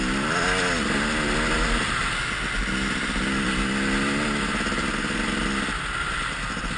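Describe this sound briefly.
Yamaha dirt bike engine heard from the rider's helmet, revving up and falling back again and again as it is ridden through the gears, with a steady rush of wind over the microphone.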